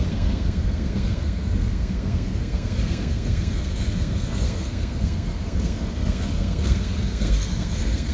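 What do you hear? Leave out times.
Freight cars of a passing CSX manifest train rolling by: a steady rumble of steel wheels on the rails, with occasional clicks from the wheels.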